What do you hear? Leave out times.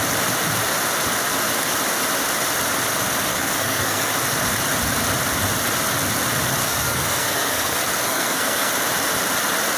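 Heavy rain pouring steadily, splashing into puddles on the ground.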